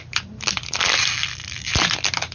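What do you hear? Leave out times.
Clear plastic packaging bag crinkling and crackling in irregular bursts as hands squeeze a foam squishy through it.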